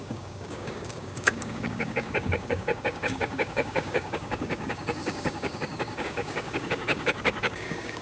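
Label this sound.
dog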